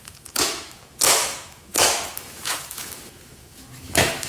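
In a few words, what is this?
slime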